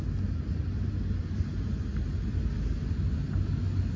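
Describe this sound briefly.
Steady low rumble of a ČD regional electric train heard from inside a passenger coach as it runs along the track.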